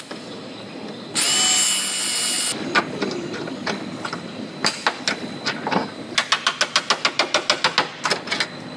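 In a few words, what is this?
hammer and chisel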